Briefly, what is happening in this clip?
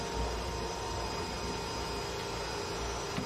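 Cordless drill spinning a flexible drain-cleaning shaft in a blocked kitchen sink drain, running steadily with a constant whine.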